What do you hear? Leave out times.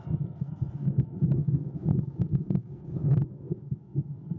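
Wind buffeting the microphone.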